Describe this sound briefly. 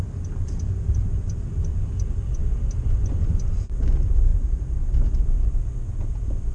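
Honda N-VAN kei van driving slowly, heard from inside the cabin as a steady low rumble.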